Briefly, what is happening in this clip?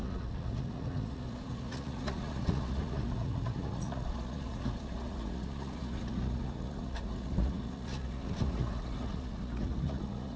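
A boat's outboard motor running steadily at low speed while a big-game fishing reel is cranked against a hooked fish, its mechanism clicking.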